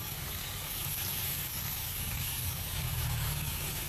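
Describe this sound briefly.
Small 3.6 V cordless shrub shear with its short grass-shear blade buzzing steadily as its blades snip through leafy shrub twigs, over a low, uneven rumble.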